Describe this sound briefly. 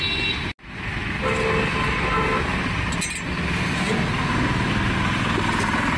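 Roadside street ambience: a steady noise of passing traffic, with a few short clinks and faint voices.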